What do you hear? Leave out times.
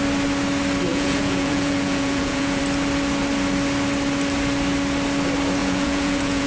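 Steady background hum with a faint hiss, one pitch held unchanged with no break.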